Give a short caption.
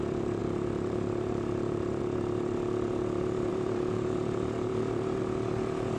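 City street traffic noise.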